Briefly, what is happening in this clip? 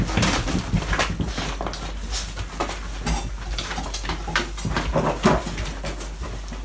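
Seven-week-old puppies playing rough.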